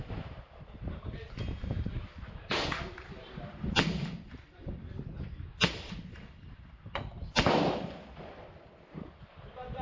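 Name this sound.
rifle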